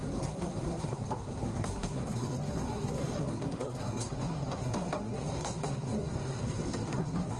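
Miniature ride-on train running along its track: a steady low rumble with scattered irregular clicks.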